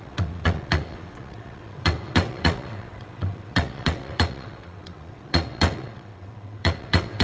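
Hammer tapping metal on metal to drive a new oil seal down into a gearbox bearing housing, pressing through the old bearing. There are about fourteen sharp taps in quick groups of two or three, each with a short high ring.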